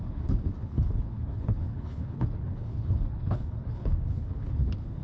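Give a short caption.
Irregular knocks and clatter of gear being handled aboard a fishing boat while a fish is on the line, over a steady low rumble.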